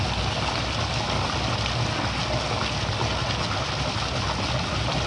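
Steady splashing of a row of arching fountain jets falling into a swimming pool, with a low rumble underneath.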